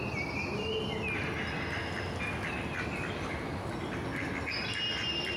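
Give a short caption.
Birds chirping and calling against a steady outdoor background noise.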